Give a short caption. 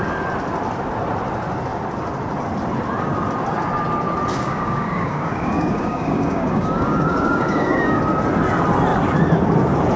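Twisted Colossus roller coaster trains running on the track: a steady rumble that slowly grows louder, with faint rising and falling screams from riders.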